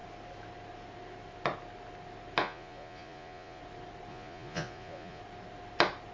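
A spoon clicks against a glass mixing bowl five times at uneven intervals of about one to two seconds, while beads are stirred into slime.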